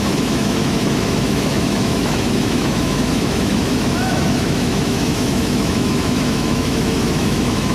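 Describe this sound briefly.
GFM four-jaw radial forging machine working a red-hot steel bar: a loud, steady machine noise with a constant low hum, running without a break.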